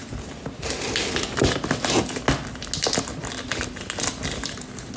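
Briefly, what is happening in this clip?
A cardboard box being opened and unpacked by hand: packaging rustling and crinkling, with sharp knocks and clicks as it is handled.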